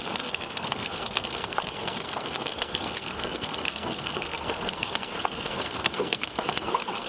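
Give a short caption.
Heavy rain and hail hitting the roof and windshield of a moving vehicle: a dense, steady patter of countless small impacts.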